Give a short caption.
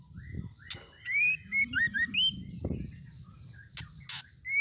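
White-rumped shama giving its rattling 'ketrek' calls.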